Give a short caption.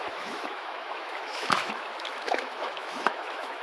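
Shallow gravel creek flowing steadily, with irregular splashes, gurgles and sharp gravel clacks as a PVC hand-pump dredge sucks up creek-bottom material and is emptied into a bucket.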